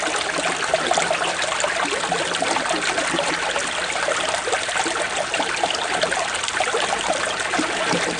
stream finland2
A small stream in the woods of Finland.
Quite bubbly and vivid.
field-recording, ambient, stream, nature, river, water